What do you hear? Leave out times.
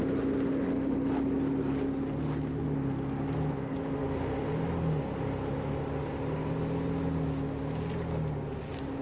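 Off-road vehicle crawling along a dirt trail, heard from inside the cab: the engine runs at low revs, its pitch stepping up and down a little, under a steady whine, with a few scattered clicks from the tyres and suspension on the rough ground.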